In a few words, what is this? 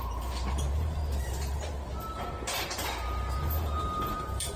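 chain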